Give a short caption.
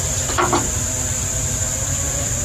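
Steady high-pitched insect drone over a low steady hum. A few brief, sharp metallic clicks from metal brake-line fittings being handled and threaded into a master cylinder.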